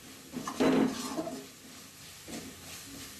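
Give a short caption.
Onion and spice masala sizzling in an aluminium kadai while a steel spatula stirs it, scraping and knocking against the pan in quick, irregular strokes.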